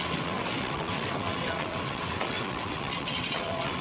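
Bangladesh Railway intercity passenger coaches rolling past close by: a steady, loud rumble of steel wheels on the rails with clickety-clack over the rail joints.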